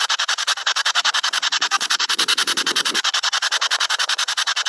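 SB7 spirit box sweeping through radio stations: steady choppy static pulsing about ten times a second, with a brief lower, muffled fragment between two and three seconds in.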